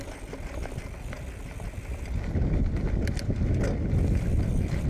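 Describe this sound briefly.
Hardtail mountain bike, a Marin Bobcat Trail 5, riding over a dirt trail.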